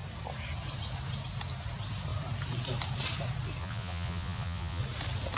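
Steady high-pitched drone of forest insects, unbroken throughout, over a low steady rumble.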